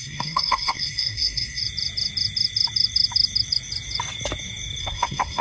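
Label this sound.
toad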